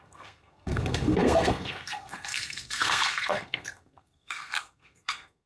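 Water splashing and sloshing as steel bowls are rinsed at a hand pump. It starts suddenly about half a second in, runs for about three seconds, and is followed by a couple of short splashes.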